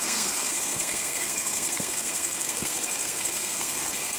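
Crickets chirring in a faint, steady, high-pitched trill, with a few faint soft ticks underneath.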